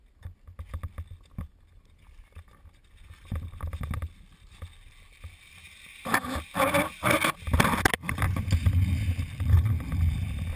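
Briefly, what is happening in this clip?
Caving gear working along a steel-cable tyrolean traverse: metal hardware on the cable scraping, rumbling and clattering, with gear and glove rubbing near the helmet-mounted camera.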